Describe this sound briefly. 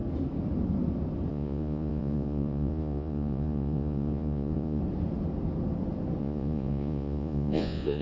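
Toronto streetcar running with a steady low rumble and a faint steady hum.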